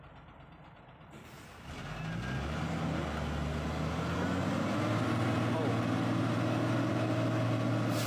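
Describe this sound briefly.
Hino FM 350 TH tractor unit's diesel engine idling low.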